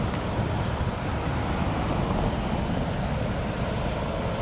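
Steady low rumble of freeway traffic and idling vehicles.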